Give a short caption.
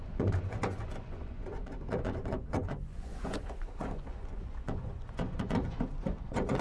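Plastic wiring-harness connectors being handled and pushed into place inside a Honda Civic trunk lid: irregular short clicks and knocks of plastic against the sheet metal.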